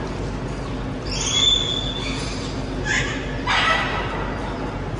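Two short animal squeaks or calls over a steady background hum, one about one and a half seconds in and a louder, shorter one near four seconds.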